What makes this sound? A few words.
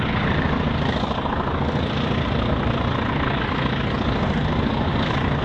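diesel locomotive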